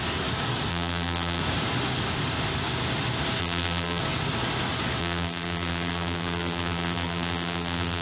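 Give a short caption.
Asphalt mixing plant running: a steady, loud industrial roar from the rotary drum dryer and its machinery, with a faint steady whine on top.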